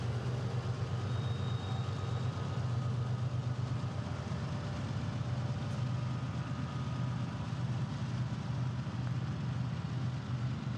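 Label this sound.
diesel locomotive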